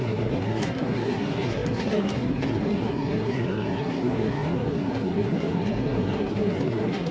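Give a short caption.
ALCO diesel-electric locomotive running, heard from inside its cab: a steady engine drone with the wheels clicking over the rail joints.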